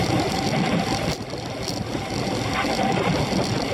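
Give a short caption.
Road bicycles at race speed heard from a handlebar-mounted camera.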